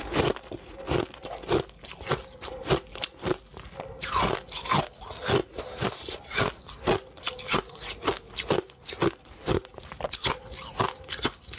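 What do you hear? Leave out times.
Close-miked chewing of crushed ice.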